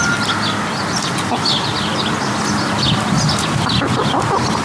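A hen clucking: a single cluck about one and a half seconds in, then a quick run of about eight short clucks near the end. Small birds chirp in the background.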